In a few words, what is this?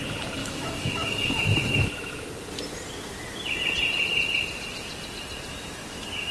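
animal calls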